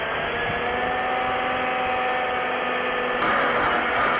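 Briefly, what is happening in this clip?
Heavy tipper truck's engine running as the truck reverses, with a steady whine that rises slightly in pitch.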